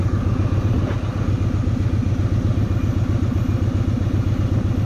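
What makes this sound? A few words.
motorcycle engine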